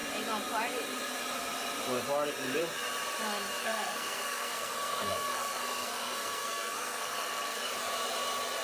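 Handheld hair dryer running steadily, a loud even rush of air, used to blow natural hair straight. A thin steady whine joins the rush about two and a half seconds in.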